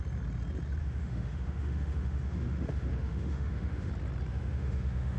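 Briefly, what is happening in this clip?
Radial engine of a single-engine propeller warbird running steadily at low power as it taxis, a deep, rapid, even throb.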